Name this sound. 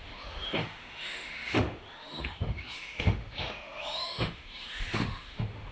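RC car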